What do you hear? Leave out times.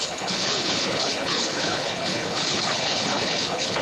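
Scattered knocks and footsteps on a hard floor.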